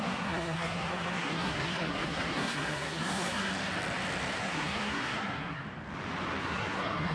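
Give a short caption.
Several motocross bikes' engines running and revving on the track, a dense, loud engine noise whose pitch rises and falls as the riders throttle up and off.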